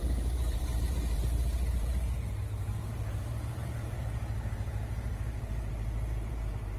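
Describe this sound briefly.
Modified Jeep Grand Cherokee Trackhawk's supercharged V8 running at low speed with a loud, steady, deep exhaust note.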